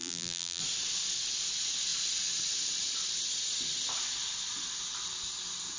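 Vinegar and baking soda fizzing as they foam up and overflow a small glass jar, a steady high hiss of carbon dioxide bubbling out that slowly fades. A few faint knocks near the start.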